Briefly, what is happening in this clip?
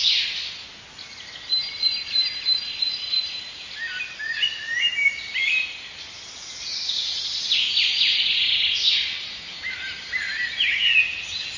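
Birds singing and calling.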